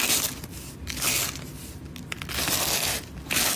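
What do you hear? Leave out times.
Dry packed sand crumbled and broken apart by fingers.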